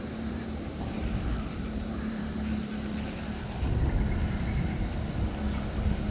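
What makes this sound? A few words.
engine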